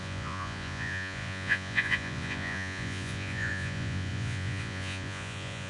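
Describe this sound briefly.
Outdoor rural background with a steady low rumble and a few short bird chirps.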